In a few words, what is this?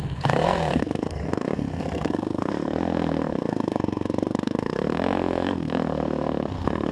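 ATV engine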